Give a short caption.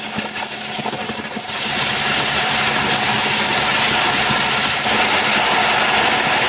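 Plastic bottle recycling machinery running, a steady mechanical din with a few held hum tones.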